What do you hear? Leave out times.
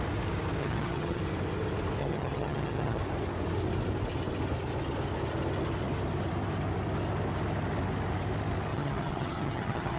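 Antonov An-2's nine-cylinder Shvetsov ASh-62 radial engine running steadily on the ground with its propeller turning, a deep, even beat. This is the freshly installed engine's first run in many years.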